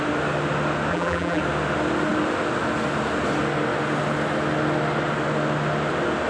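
Ice resurfacing machine running as it drives across the rink: a steady hum that fades in and out every second or two over constant noise.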